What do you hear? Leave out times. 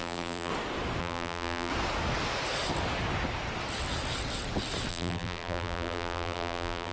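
Sea swell breaking and washing over coastal rocks, with wind buffeting the microphone in a steady low rumble, and a few brief high hisses in between.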